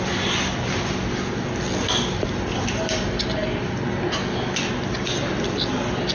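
Small sharp clicks of metal dental hand instruments against an implant crown as Teflon tape is pushed into the screw access hole, a few times about two seconds in and again near five seconds, over a faint steady low hum.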